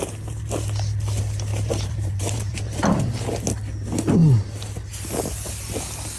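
Footsteps crunching through cut hay stubble over a low steady machine hum that stops about four seconds in. Two brief sounds falling in pitch come a little past the middle.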